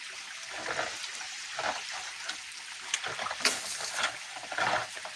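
Water sloshing and splashing in a few irregular short bursts as a hand feels around in water pooled inside a tunnel, over a steady hiss of flowing water.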